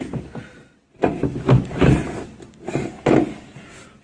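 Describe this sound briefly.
Irregular hard plastic knocks and clunks as parts in the wash tub of a semi-automatic washing machine are handled and worked loose by hand: a pair early.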